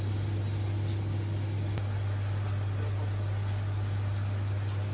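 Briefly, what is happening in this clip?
A steady low mechanical hum.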